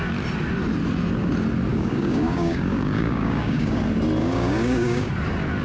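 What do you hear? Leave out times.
Yamaha YZ250 two-stroke single-cylinder motocross bike engine under hard riding. The revs climb and drop again and again as the throttle is worked through the gears.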